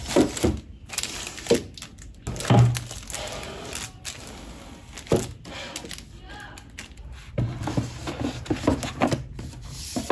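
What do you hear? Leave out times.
Plastic wrapping crinkling and tearing while paperback manga volumes are slid along and set down on a shelf, with scattered rustles and a few sharp knocks.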